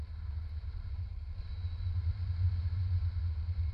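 Wind buffeting a handheld action camera's microphone during a tandem paraglider flight: a low, gusty rumble that grows louder about halfway through.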